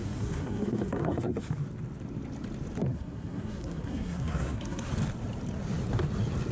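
Wind buffeting the microphone and a steady low rumble aboard a small skiff, with a few short knocks and rattles as gear is handled on the fiberglass deck.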